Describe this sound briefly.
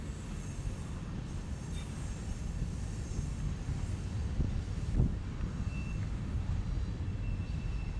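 Cars of a Norfolk Southern manifest freight train rolling past: a steady low rumble of steel wheels on rail.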